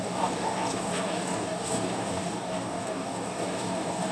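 Batata vadas deep-frying in a large steel kadhai of hot oil: a steady sizzling and bubbling, with a faint low hum underneath.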